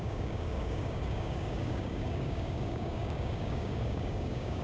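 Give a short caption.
Go-kart engine running at speed, with a steady rumble and the rush of wind and road noise.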